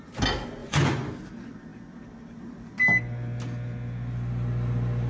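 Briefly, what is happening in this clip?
Microwave oven in use: knocks and clicks of its door and keypad, a short keypad beep.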